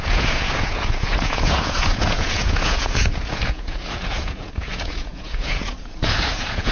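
Paper napkin being handled, rustling and crinkling, busiest in the first few seconds, with a soft knock about six seconds in.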